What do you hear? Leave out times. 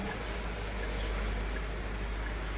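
Low road and engine rumble inside a moving car's cabin, steady.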